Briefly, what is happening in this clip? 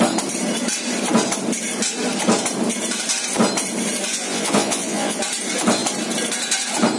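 Power press running a progressive stamping die on sheet-metal modular boxes.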